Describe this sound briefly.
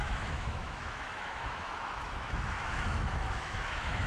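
Twin-engine jet airliner passing low overhead.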